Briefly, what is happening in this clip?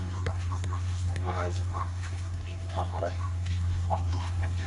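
A flock of chickens clucking in short, scattered calls while they feed, with a few sharp clicks, over a steady low hum.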